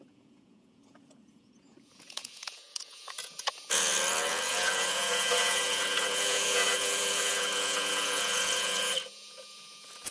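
Wood lathe motor starting up, its pitch rising as it comes up to speed, then running steadily with a high whine for about five seconds before stopping abruptly. Quiet clicks and handling before and after.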